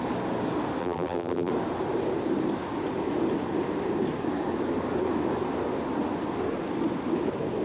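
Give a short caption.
Steady rushing noise of wind on the microphone and tyres rolling on pavement from a moving bicycle, with road traffic alongside.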